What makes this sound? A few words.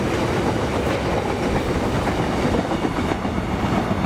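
freight train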